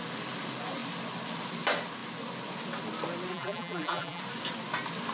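Food sizzling on a hibachi griddle. Sharp clacks come about one and a half seconds in and again about three and a half seconds in, followed by two fainter ones.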